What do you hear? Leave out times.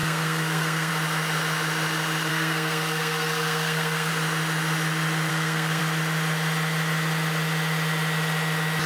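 Festool ETS random orbital sander with a Vlies pad running steadily, buffing paste wax into a plywood top, together with a dust extractor.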